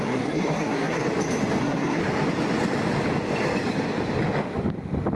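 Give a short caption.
Passenger express train hauled by an Alsthom diesel-electric locomotive (ALS 4101) running through the station at speed without stopping.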